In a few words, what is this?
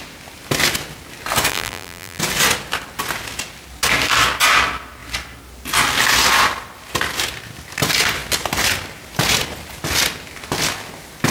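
footsteps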